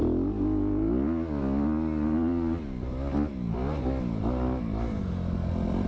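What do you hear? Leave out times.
Honda CRF250RX dirt bike's single-cylinder four-stroke engine under way.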